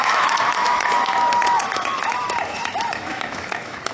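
Audience applauding. The clapping is dense at first and thins to scattered claps toward the end, with a few long, high calls from the crowd over it.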